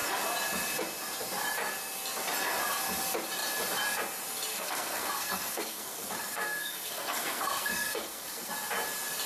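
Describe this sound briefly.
Wine bottling line running: empty glass bottles clinking and knocking against each other and the rotary rinser's grippers and guides, many irregular clinks, over a steady hiss and a faint machine whine.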